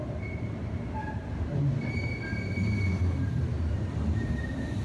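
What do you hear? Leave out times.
MBTA Green Line light-rail train pulling into an underground platform.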